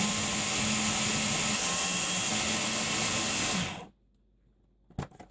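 Electric food processor running steadily as its blade chops fresh parsley, then switching off abruptly about three and a half seconds in. A short click follows about a second later.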